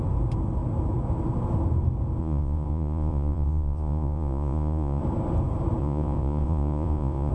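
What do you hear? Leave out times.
Steady road and engine noise of a car cruising at highway speed, heard from inside the cabin, a low even rumble throughout.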